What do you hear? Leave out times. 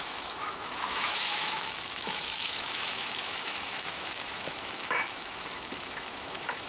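Oil sizzling steadily under grated pumpkin pancakes frying on a cast-iron cauldron-lid griddle, with a few sharp clicks of the spatula on the lid.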